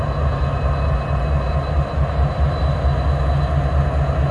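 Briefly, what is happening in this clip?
Norfolk Southern freight train's diesel locomotives approaching, their engines running with a steady low rumble that grows louder as the lead units draw close.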